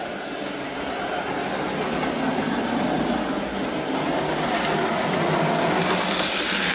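Fleischmann 4700 HO-scale F-unit locomotive running on the track, its Ringfield pancake motor and gearing humming steadily and growing louder as the locomotive approaches. It runs smoothly after a full service.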